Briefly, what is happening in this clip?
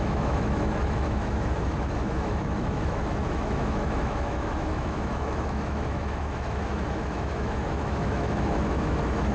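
Steady low drone of a ferry's engines under way, with a constant machinery hum and wind buffeting the microphone.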